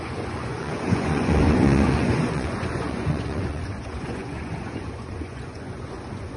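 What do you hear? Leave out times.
Sea surf washing in and sloshing around a rocky outcrop, a steady rush that swells and eases with each surge.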